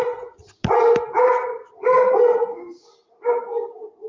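A dog barking repeatedly, about six short barks coming mostly in pairs.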